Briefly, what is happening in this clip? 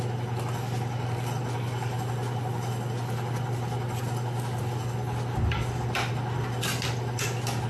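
A steady low hum with no change in pitch, with a few scattered light clicks and knocks of small objects being handled.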